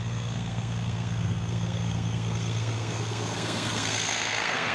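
Semi-truck's diesel engine running steadily as the truck drives past, a low drone with rushing tyre and road noise that swells as it passes close about three and a half seconds in.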